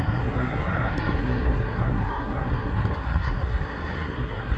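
Steady low rumble of background noise, with a few faint small clicks.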